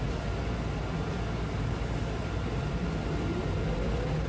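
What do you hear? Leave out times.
Cabin of a 2006 New Flyer electric trolleybus under way: steady road rumble with the drive's whine gliding up and down in pitch as the bus speeds up and slows.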